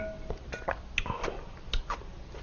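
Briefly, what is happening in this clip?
Close-miked eating sounds: a person slurping cold soybean-milk soup off a spoon.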